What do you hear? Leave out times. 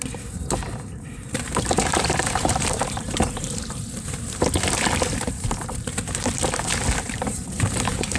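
Water sloshing and splashing in a bucket as hands swirl it and work a handmade slab of soft red dirt that is crumbling under water, with a steady run of small crackles.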